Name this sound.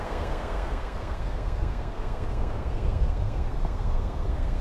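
wind and surf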